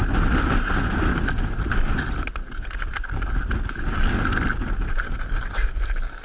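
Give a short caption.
High wind buffeting the microphone on an exposed mountain ridge.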